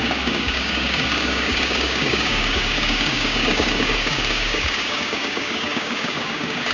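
H0-scale model train running along the track: a steady rushing noise of its wheels on the rails and its motor.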